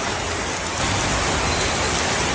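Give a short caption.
Steady rainfall: an even hiss of falling drops with a low rumble underneath.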